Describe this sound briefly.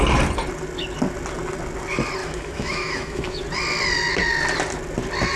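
Squeaking from a steel engine crane as it is worked and wheeled across concrete.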